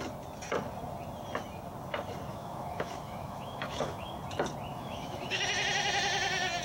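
A goat bleats once, about five seconds in, a long wavering call lasting over a second. Before it, scattered faint clicks and taps of a wooden stick being pushed across wooden deck boards to clear goat droppings.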